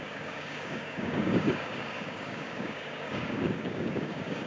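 Wind buffeting the microphone in irregular gusts over a steady hiss of highway traffic.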